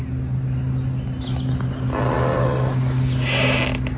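A steady low mechanical hum. About halfway through, a rustling noise swells up over it, and a few faint high chirps come through.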